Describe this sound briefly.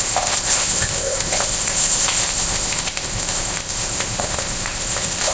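Egg omelette pieces frying and sizzling steadily in a pan, with scattered scrapes and taps of a spatula against the pan as the pieces are turned.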